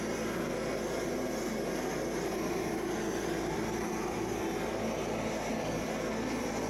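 Handheld blowtorch flame running with a steady rushing noise as it is passed over a wet acrylic pour, the heat popping air bubbles at the paint's surface.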